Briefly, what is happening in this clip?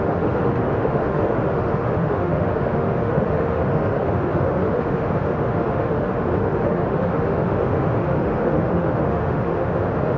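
Steady rain as one dense, dull hiss with no separate drops, unchanging throughout.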